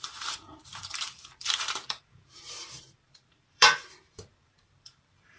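A metal cake tin is lifted off an upturned cake, with its baking paper rustling and crinkling. About four seconds in comes a single sharp knock, the tin set down on the stone counter.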